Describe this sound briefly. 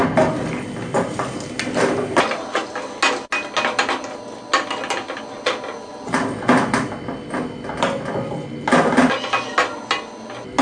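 A spatula stirring sliced potatoes in a gravy in a stainless-steel kadai. It scrapes and knocks against the pan in irregular clusters of clicks.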